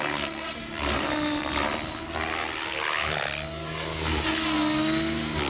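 700-size electric RC helicopter with a 530 kV brushless motor in aerobatic flight: the rotor blades whoosh and the motor and gears whine, the pitch sweeping down and back up around the middle as it manoeuvres.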